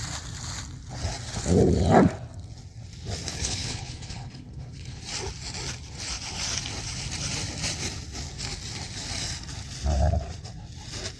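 Dogs playing in dry fallen leaves: a continuous rustling and crunching of leaves under their paws and bodies, with a short low dog vocalisation about one and a half seconds in and another near the end.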